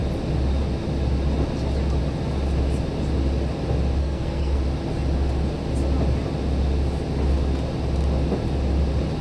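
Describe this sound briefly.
Inside the cabin of a KiHa 185 diesel railcar running at speed: a low diesel engine drone with a regular throb, under a steady rush of wheel and track noise.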